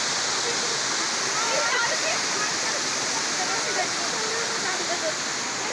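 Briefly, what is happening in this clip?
Waterfall cascading over rock, a steady rushing of falling water.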